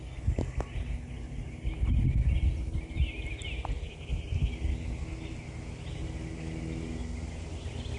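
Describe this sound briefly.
Birds chirping and calling.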